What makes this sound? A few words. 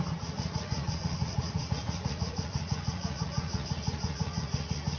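engine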